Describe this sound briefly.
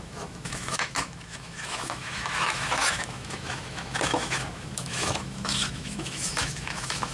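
X-Acto hobby knife slicing slots in thin cereal-box cardboard.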